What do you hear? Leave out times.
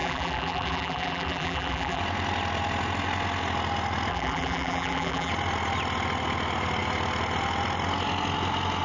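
Massey Ferguson 385 tractor's four-cylinder diesel engine running steadily under load while pulling a tined cultivator through the soil, growing louder as it comes closer.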